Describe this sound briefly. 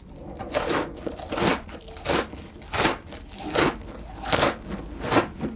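Close-miked eating of flaky croissant pastry.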